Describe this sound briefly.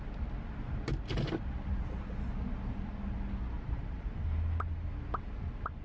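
Car engine idling with a steady low rumble, heard from inside the cabin.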